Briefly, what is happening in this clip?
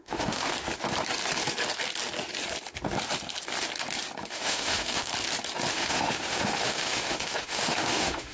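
A cardboard shipping box being opened and its packing handled.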